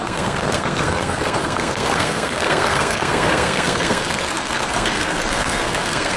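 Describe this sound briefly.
Plastic sheeting and a tarp crinkling and rustling as they are pulled off a stack of siding boards, a dense, steady crackle.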